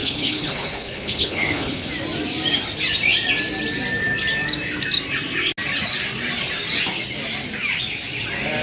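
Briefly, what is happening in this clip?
Many caged birds chirping, tweeting and squawking at once: a dense, overlapping chorus of short high calls, with a low murmur of voices underneath.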